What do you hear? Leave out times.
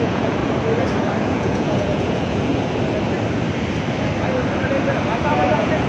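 Steady rushing noise, even and unbroken, with faint voices now and then.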